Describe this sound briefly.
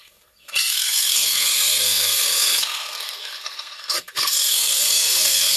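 Angle grinder cutting through old steel sway bar links. It runs in several long bursts, tapering off in the pauses between them as the disc spins down.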